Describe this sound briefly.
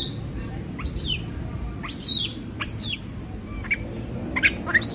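A baby macaque screaming over and over, short sharp high cries at irregular intervals with a few lower wavering calls among them: the distress calls of a young monkey left alone in its cage.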